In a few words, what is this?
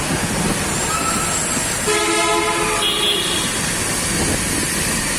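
vehicle horn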